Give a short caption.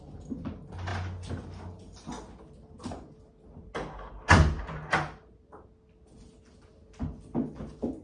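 Household clatter of someone coming in through an apartment door and walking up: scattered clicks, knocks and small clinks.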